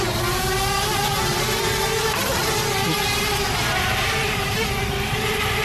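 Parrot Bebop 2 quadcopter hovering close by, its four propellers making a steady buzzing whine over a rushing hiss, the pitch dipping briefly just after the start and wavering slightly as it is piloted.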